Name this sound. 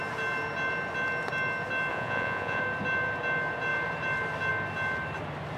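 train horn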